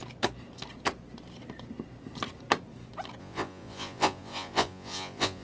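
Trading cards from a 2023 Phoenix football pack being flipped through by hand: faint, irregular flicks and clicks of card stock, about two or three a second.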